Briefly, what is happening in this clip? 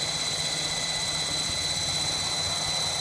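Blade 500 3D electric RC helicopter spooling up on the ground.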